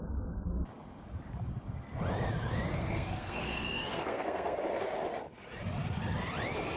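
Losi LMT radio-controlled monster truck on a 3S LiPo battery driving hard, its brushless motor whining up in pitch under throttle over drivetrain and tyre noise. The whine cuts out briefly a little past halfway, then climbs again twice near the end.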